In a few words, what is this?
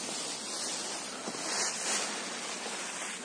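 foliage rustle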